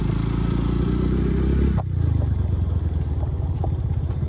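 Motorcycle engine running while riding, with fast even firing pulses; the engine sound drops sharply about two seconds in, as if the throttle is closed, and carries on lower.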